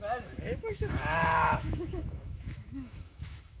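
A drawn-out, strongly pitched call lasting under a second, about a second in, between short bits of voice, over a steady low rumble.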